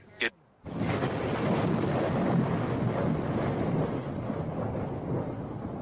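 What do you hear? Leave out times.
Loud, steady roar of a muddy flood torrent sweeping cars down a street, heard through a phone's microphone.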